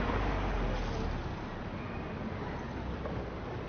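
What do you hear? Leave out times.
Wind buffeting the microphone over a steady outdoor hum.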